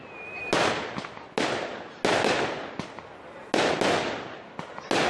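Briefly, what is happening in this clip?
Aerial fireworks going off in a steady volley.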